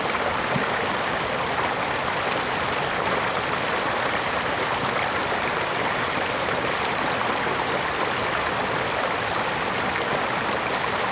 Bird sounds, In the middle of the river, Sound of water
Zoom H2n MS+XY